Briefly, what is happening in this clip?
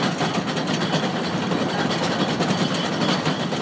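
Electric rack-railway train running along a rack section, heard from the driver's cab: a steady rumble and grind of wheels and cog wheel on the track, with a faint high steady whine on top.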